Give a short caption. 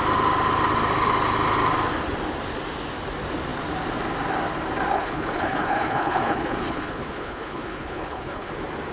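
Small motorcycle running at low speed on a wet city street, with tyre hiss and passing traffic.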